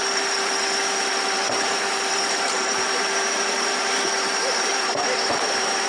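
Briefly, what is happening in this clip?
Distant aerial firework shells bursting: four short, sharp reports.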